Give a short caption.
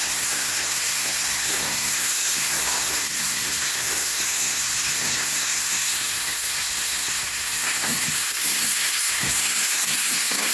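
Diced potatoes frying in oil with onion-tomato masala in a pan, sizzling steadily, while a spatula scrapes and clicks against the pan as they are stirred.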